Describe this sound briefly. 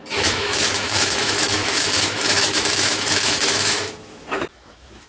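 Electric arc welding on thin steel, laying a bead over spot welds: a steady crackling hiss with a low hum in two runs.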